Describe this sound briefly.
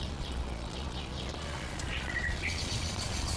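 Outdoor rural ambience: birds chirping in short, quickly repeated calls over a steady low background rumble.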